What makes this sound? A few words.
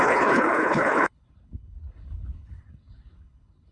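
hammer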